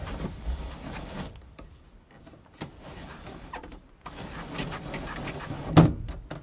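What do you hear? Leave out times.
Clicks and short rattles of a ZAZ-968M car door's interior handle and latch being worked by hand.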